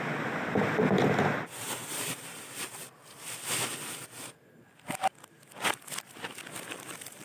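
Plastic packaging crinkling and rustling as it is handled, with a few louder handling knocks early on, then a run of light sharp taps and clicks on plastic containers.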